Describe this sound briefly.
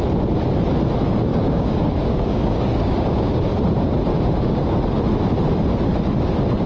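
Steady low rumble of a car driving: road and wind noise, even throughout with no distinct events.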